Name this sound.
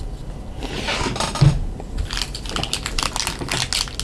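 card wrapper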